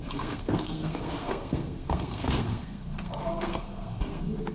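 Cardboard parcel being handled and turned over by hand, with a few light knocks and taps against the box.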